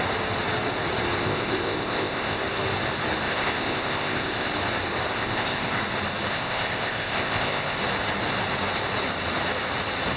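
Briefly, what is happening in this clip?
PECO PE 145 high-pressure rinse arch spraying water jets onto a vehicle in an automatic car wash bay: a loud, steady hiss of spray.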